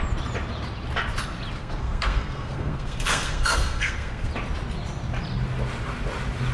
Poznan, Jana III Sobieskiego housing estate - insulation workers
construction workers during their duties on a scaffolding, putting up insulation material on the building. drilling, lifting things, hammering, power cutting, talking.